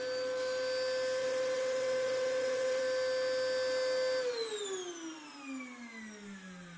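Vacuum cleaner running at full speed with a steady motor whine over the rush of air, then switched off a little past halfway: the whine falls steadily in pitch as the motor winds down.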